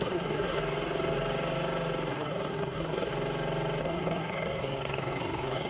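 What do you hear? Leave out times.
Small quad bike engines running, their pitch rising and falling as the riders throttle on and off, heard through a television's speaker.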